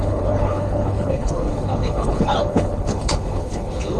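Steady low hum of an idling vehicle engine, with faint voices in the middle and a sharp click a little past three seconds in.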